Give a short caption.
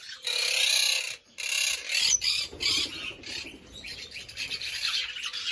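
A mixed flock of captive parrots and parakeets calling: loud, shrill calls one after another with only short breaks.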